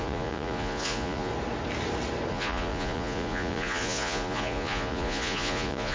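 Reusable plastic food bag being pressed shut and flattened to squeeze the air out: plastic crinkling with a handful of short, sharp crackles.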